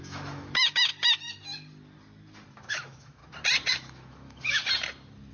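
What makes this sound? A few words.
parakeet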